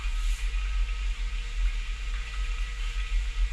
항아리들 속에 within clay urns
among a collection of clay urns beside a hanok in the Damyang bamboo forest area...2 narrow mouth-piece water jugs...
전라남도, 대한민국, 28 April 2022